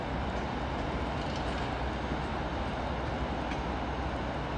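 Electric passenger trains moving slowly through a station: a steady low rumble and hum, with no distinct wheel clatter or squeal.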